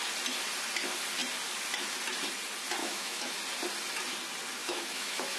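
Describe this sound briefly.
Aloo gobhi (potatoes and cauliflower) sizzling as they fry in oil in a steel wok, with a metal spatula stirring and scraping.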